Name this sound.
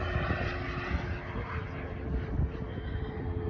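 turbine engine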